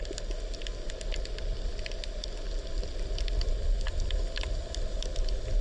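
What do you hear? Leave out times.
Underwater ambience on a shallow coral reef: a steady low rumble of water against the camera, with scattered sharp clicks and crackles throughout.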